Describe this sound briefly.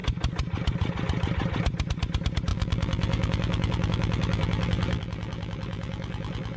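Hand-cranked single-cylinder stationary diesel engine starting.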